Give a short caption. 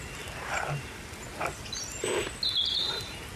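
A knife tapping and scraping on a plastic chopping board as a cooked steak is cut: a few scattered clicks and knocks.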